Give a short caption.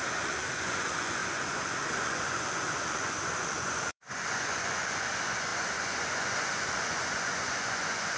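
Steady rush of a waterfall pouring into a plunge pool.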